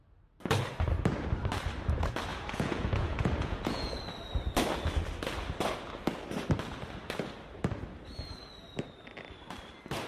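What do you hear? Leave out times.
Fireworks going off: a dense run of sharp bangs and crackling.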